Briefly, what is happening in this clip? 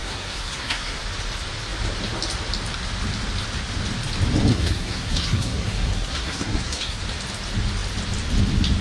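Steady heavy rain of a summer thunderstorm falling on hard surfaces, with many close drops pattering sharply. Low rolls of thunder rumble through it several times.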